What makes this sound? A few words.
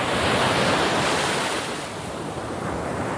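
ocean waves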